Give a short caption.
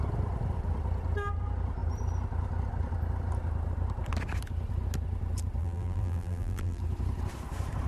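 Motorcycle engine idling steadily.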